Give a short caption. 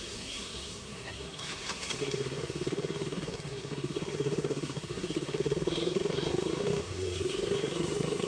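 Busy street traffic: the running engines of cars and motorbikes, with several short horn blasts.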